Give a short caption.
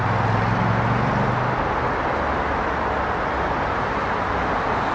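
Busy city street traffic: a steady wash of car engines and tyres on the road.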